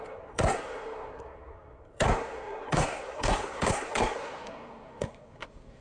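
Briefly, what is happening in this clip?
Two strings of 9mm pistol fire as a CZ P09 Duty and a Glock 34 Gen 5 are emptied.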